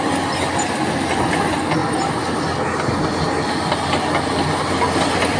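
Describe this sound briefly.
Crawler bulldozer at work: its diesel engine running steadily while its steel tracks clatter without a break, the engine note shifting a few times as it works.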